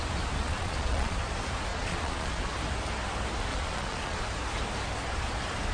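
Steady hiss with a low hum underneath, even throughout, with no distinct events standing out.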